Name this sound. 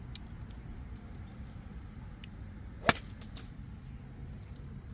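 golf club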